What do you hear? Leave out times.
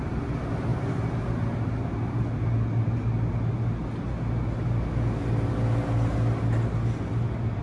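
Steady machinery hum and rushing air of a large warehouse store, with a few sharp clicks and rattles from a shopping cart being pushed.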